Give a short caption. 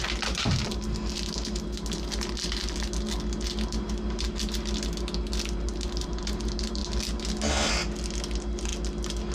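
Small parts in plastic packaging handled on a workbench: light clicks, taps and plastic crinkling.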